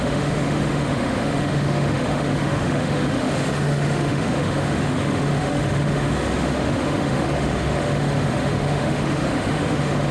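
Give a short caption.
A train at the station running steadily with a low, pulsing hum and rumble.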